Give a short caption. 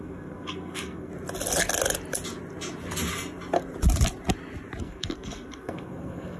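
A Java sparrow bathing in a small plastic bird bath, flapping and dipping in the water in several short bursts of splashing.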